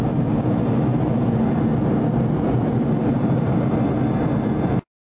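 Steady drone of a Boeing 737-200 Advanced's Pratt & Whitney JT8D turbofan engines in flight, heard inside the cabin, with a low hum under the rushing noise. It cuts off abruptly near the end.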